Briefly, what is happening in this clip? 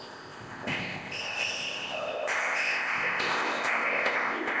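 Table tennis balls being hit and bouncing on the tables in rallies at several tables, many sharp clicks echoing in a large hall, with short high shoe squeaks on the sports floor and voices in the background.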